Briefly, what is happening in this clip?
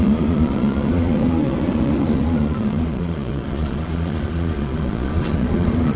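A 2006 Gillig BRT transit bus heard from on board: the Cummins ISL inline-six diesel and Voith automatic transmission running under way.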